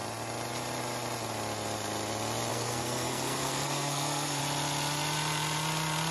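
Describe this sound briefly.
A chainsaw runs continuously while cutting into a wooden carving.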